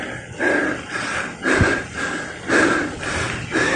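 A cyclist's heavy breathing from the effort of a hill climb, with hard breaths in and out about once a second.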